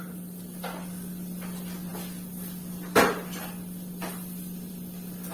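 A single sharp knock about three seconds in, with a few softer taps around it, over a steady low hum.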